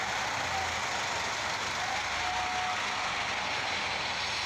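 Heavy diesel truck engines running in city street traffic, a steady noise that swells slightly about two to three seconds in, as a fire engine pulls away down the street.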